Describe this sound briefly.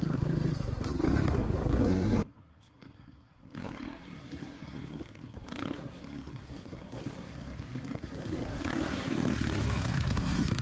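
Honda CRF450R's single-cylinder four-stroke engine.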